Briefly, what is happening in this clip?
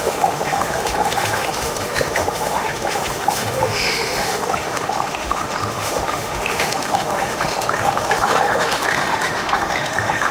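Pot of egusi soup simmering on the stove, a steady bubbling hiss.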